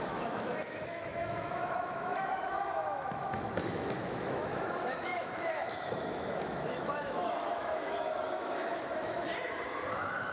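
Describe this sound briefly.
Futsal match in a sports hall: players' indistinct shouts and calls, with repeated sharp thuds of the ball being kicked and bouncing on the wooden floor, echoing in the hall.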